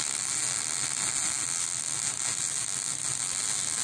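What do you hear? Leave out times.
MIG (gas metal arc) welder's arc running steadily with a dense crackling sizzle and a low hum underneath, as a weaved bead is laid along a butt joint.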